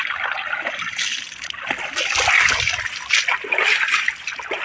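Water splashing and sloshing onto a large catfish lying in wet mud, in uneven spatters, with a sharp splat a little over three seconds in.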